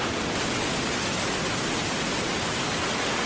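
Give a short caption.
A river in wet-season flood rushing over rapids.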